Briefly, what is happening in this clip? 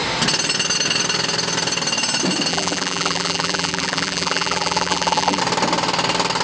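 Jackhammer breaking up a concrete sidewalk, hammering continuously.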